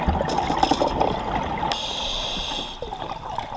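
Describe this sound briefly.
Underwater scuba regulator breathing.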